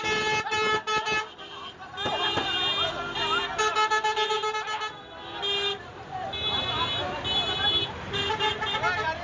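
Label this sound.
car horn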